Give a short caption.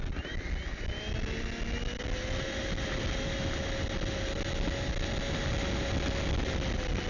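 The Freewing Stinger 90's electric ducted fan whining at low, varying taxi power.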